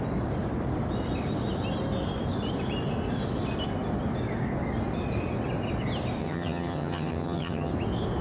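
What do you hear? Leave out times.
Many small birds chirping and singing over a steady background noise, with a few faint sharp clicks.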